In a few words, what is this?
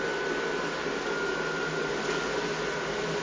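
blower fan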